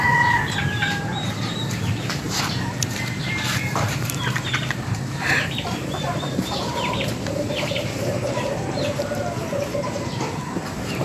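Chickens clucking in the background, with a rooster crowing, among scattered short clicks and scuffs.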